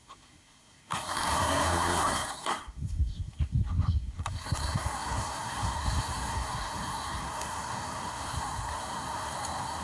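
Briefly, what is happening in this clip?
Small DC hobby motor of a homemade bottle-cap table fan spinning its plastic-bottle blade: a switch clicks.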